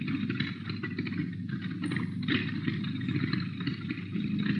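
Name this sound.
moving cart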